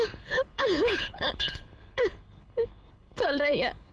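A woman crying out in anguish, a series of short wailing, sobbing cries broken by pauses, the longest one near the end.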